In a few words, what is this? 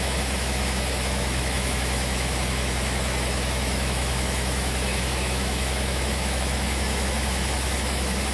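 sawmill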